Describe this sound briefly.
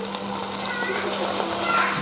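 Masala-coated sardines shallow-frying in hot coconut oil in an aluminium kadai: a steady sizzle with a few small crackles as curry leaves drop into the oil.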